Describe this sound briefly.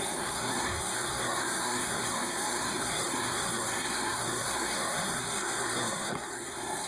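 Vacuum pump running steadily with a constant mechanical hum.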